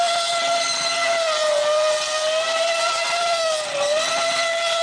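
Red Bull Formula 1 car's Cosworth engine held at high revs through a smoky burnout, its rear tyres spinning on the asphalt. The pitch stays steady and high, wavering slightly and dipping briefly about two seconds and again about four seconds in.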